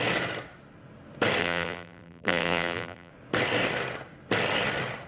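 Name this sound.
food chopper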